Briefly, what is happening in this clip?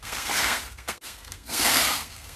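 Soft grass broom sweeping a packed-earth floor.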